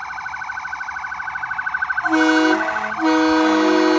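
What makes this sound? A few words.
siren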